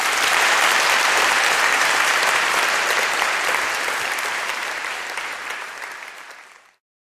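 Lecture audience applauding, a large crowd clapping steadily; the applause fades from about four seconds in and cuts off suddenly about seven seconds in.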